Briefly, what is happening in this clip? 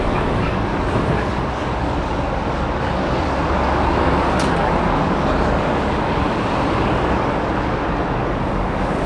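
Road traffic.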